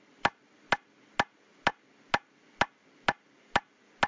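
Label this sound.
metronome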